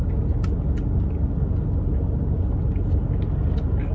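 Steady low rumble of a car, heard from inside its cabin, with a few faint ticks over it.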